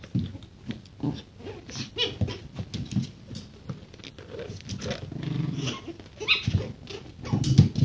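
Two 45-day-old Japanese Chin puppies play-fighting: small growls, a couple of high yips and scuffling paws.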